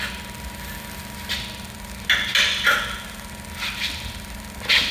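A handful of short, sharp clicks and knocks, three of them in quick succession midway, from metal plate parts and fixture clamps being handled during assembly for welding. A steady electrical hum runs underneath.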